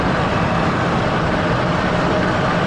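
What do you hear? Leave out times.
Steady cabin noise of a Cessna Citation XLS on final approach: the rush of air and the hum of its twin Pratt & Whitney PW545 turbofans, even in level throughout.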